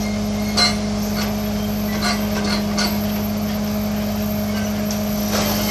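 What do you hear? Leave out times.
Heavy machinery running steadily: a firewood processor with a 100 hp electric motor driving its hydraulic pump.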